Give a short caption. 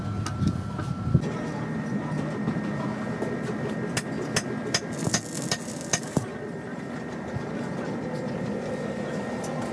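Stick (arc) welding a tack on a square steel tube frame.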